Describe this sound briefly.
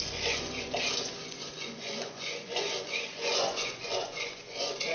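Metal ladle stirring and scraping in a steel wok, clinking against the pan in irregular strokes.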